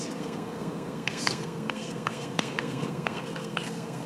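Chalk writing on a blackboard: faint, irregular taps and short scratching strokes as words are chalked up.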